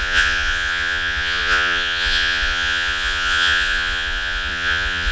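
Radio-controlled Stampede trucks racing around a dirt track, their motors and tyres making a steady high whine and hiss, with a few light clicks and one dull thump near the end.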